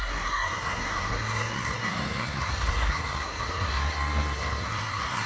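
Model RC construction truck running: a steady low engine-like rumble with a thin steady whine over it, swelling a little about four seconds in.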